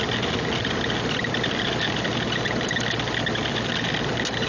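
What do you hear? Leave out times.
Light single-engine aircraft's piston engine running at low power, heard from inside the cockpit as the plane rolls along a dirt airstrip.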